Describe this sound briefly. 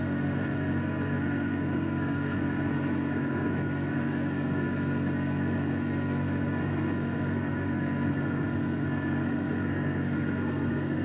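Cabin noise of a Boeing 777-200ER in the climb: the steady, loud drone of its Rolls-Royce Trent engines and the rush of air, with several steady humming tones in it and no change.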